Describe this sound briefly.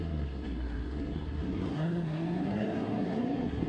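Ultra4 off-road race buggy's engine, heard from inside the cockpit, revved up and let fall again in repeated short bursts as the car crawls over rocks at walking pace.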